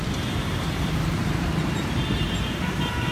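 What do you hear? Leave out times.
Busy road traffic running steadily.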